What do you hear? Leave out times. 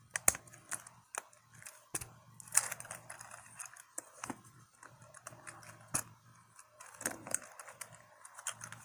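Plastic Transformers Siege Hound action figure being transformed by hand: many small, irregular clicks and snaps of its ratcheting joints and panels being swung and pegged into place.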